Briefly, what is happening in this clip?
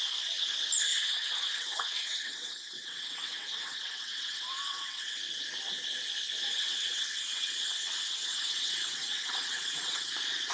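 A faint, steady high-pitched insect chorus drones on throughout.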